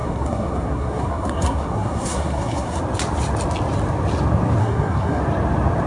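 Steady low rumble of an idling work truck's engine, with scattered light clicks and scuffs of a person walking and climbing into a tree.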